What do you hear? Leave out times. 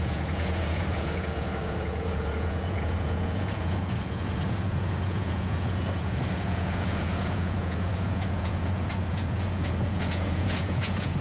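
Passenger train rolling past close by: a steady low rumble of the coaches, with the wheels clicking over the rail joints.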